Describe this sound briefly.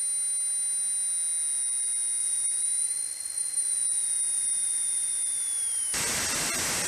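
Radio-controlled model jet's small turbine engine spooling up, its whine rising steadily in pitch.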